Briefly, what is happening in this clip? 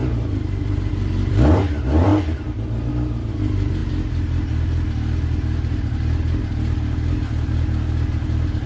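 Honda CBR four-cylinder sport-touring motorcycle engine running at a steady idle, blipped on the throttle several times so the revs rise and fall back. The engine runs cleanly after its flat battery was recharged.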